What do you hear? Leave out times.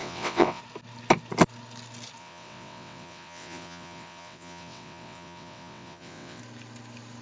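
Thattai discs sizzling as they deep-fry in hot oil in a kadai, over a steady low hum. A few sharp clicks.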